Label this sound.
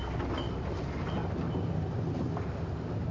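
narrow-gauge train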